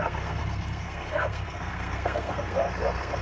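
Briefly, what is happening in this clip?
John Deere 310G backhoe loader's diesel engine running steadily as the machine drives slowly. Short high-pitched yelps sound over it several times.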